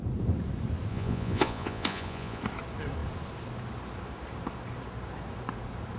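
Tennis ball being struck by rackets and bouncing on a hard court: sharp pops, the two loudest about a second and a half and two seconds in, then a few fainter ones, over a low steady background rumble.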